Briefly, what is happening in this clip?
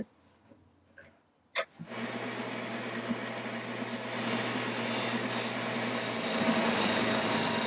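A few short knocks from a walnut blank being handled and seated in a metal lathe chuck.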